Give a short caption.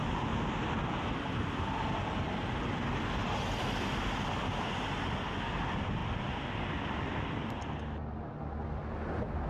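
Diesel semi-truck engine running as the tractor pulls a tanker trailer slowly through a fuel island.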